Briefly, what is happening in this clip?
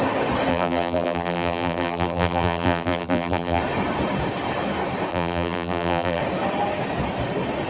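An Indian Railways express train, the Goa Express, runs through a station at full speed.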